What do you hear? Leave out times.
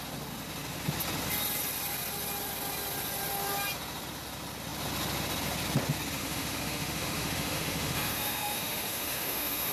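Home-built bandsaw mill running and ripping a teak slab, a loud steady machine noise with a high cutting hiss that fades and returns several times as the blade goes in and out of the wood.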